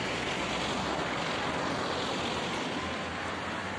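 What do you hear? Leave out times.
Peugeot hatchback driving away over the level crossing.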